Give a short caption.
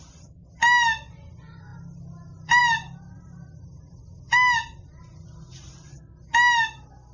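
Mouse-deer (kancil) lure call.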